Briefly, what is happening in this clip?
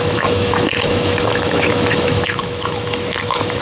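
Close-miked chewing of soft red velvet cake eaten by hand, with wet mouth clicks and lip smacks scattered throughout.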